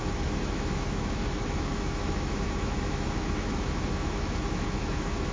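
Johnston street sweeper running steadily at working revs, a constant engine and machinery drone with a low rumble, heard from inside the cab.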